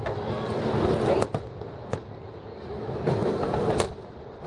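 Fireworks aerial shells bursting: about half a dozen sharp bangs over steady background noise, the loudest about four seconds in.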